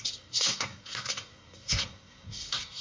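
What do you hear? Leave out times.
A deck of angel oracle cards shuffled by hand: a string of short, irregular card swishes and snaps, ending with a soft tap as a card is laid on the table.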